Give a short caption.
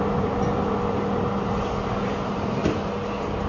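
Steady hum of a kitchen fan, with a few light clicks and knocks scattered through it.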